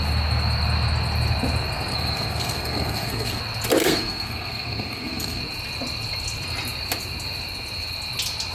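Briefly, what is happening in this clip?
A few knocks and clunks as a small-block Chevy 350 cylinder head is lifted off the block and moved aside.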